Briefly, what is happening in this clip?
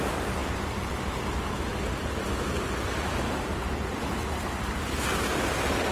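Small sea waves breaking and washing over shoreline boulders, a continuous wash that surges louder several times as waves come in.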